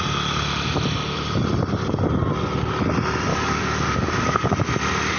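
Motorcycle engine running as it rides along a road, an uneven rumble.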